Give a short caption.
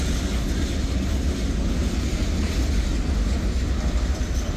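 Freight cars of a mixed manifest train rolling past close by: a loud, steady rumble with the wheels clicking over the rail joints.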